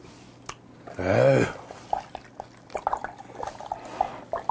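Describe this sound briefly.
Makgeolli poured from a plastic bottle into an earthenware bowl.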